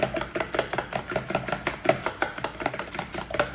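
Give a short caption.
A fork beating eggs into soy sauce in a clear plastic container, tapping against its sides in quick, even strokes.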